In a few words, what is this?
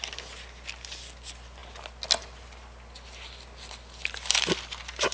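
paper pages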